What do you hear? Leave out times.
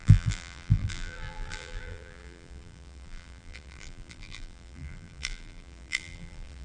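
Handling and movement noise on a head-mounted action camera as an airsoft player crouches and shifts gear: soft rustling and low thumps.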